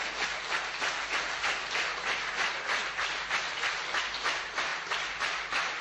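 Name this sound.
applause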